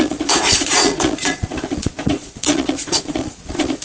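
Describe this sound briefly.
A metal spoon stirring and scraping cumin seeds as they dry-roast in an empty kadai without oil, making light, irregular scratchy strokes with clicks of spoon on pan.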